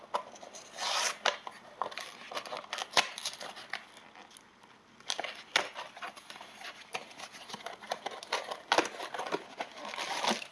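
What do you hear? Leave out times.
Packaging being opened by hand: a cardboard mystery-mini blind box pulled open and the foil bag inside crinkled and torn to free a small vinyl figure, in irregular rustles and sharp clicks.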